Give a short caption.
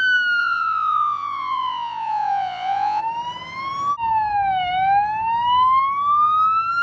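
New Zealand fire engine siren on a slow wail.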